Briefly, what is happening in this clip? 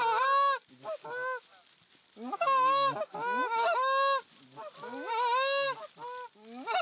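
Geese calling.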